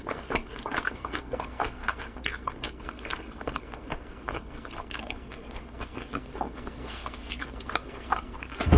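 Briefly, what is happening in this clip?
Close-miked chewing of a mouthful of large battered fried shrimp in chili sauce (kkanpung-style kkansho shrimp): many small crunches and wet clicks.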